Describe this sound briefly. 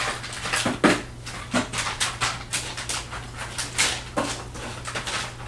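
Irregular clicks, knocks and rustles of objects being handled at a desk, over a steady low electrical hum.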